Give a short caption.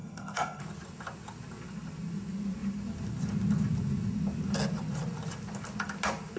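Scattered light metallic clicks and taps of a small hand tool against the metal body and frame of a model electric locomotive, as parts are pushed and worked into place.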